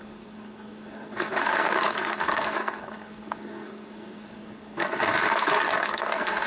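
Plastic bag of shredded cheese crinkling as it is handled, in two bursts, over a faint steady hum.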